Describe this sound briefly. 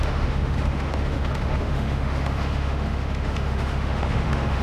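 Fordson Dexta tractor's three-cylinder diesel engine running at a steady pace while towing a loaded bale trailer, a constant low drone. Over it comes an unbroken rattling rush from the trailer rolling along the dirt track.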